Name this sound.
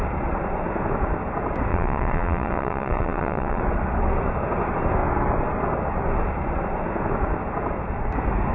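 firework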